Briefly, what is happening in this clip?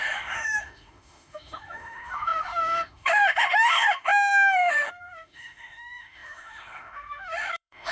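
Gamefowl roosters crowing again and again, one long crow after another, with the sound breaking off abruptly a few times.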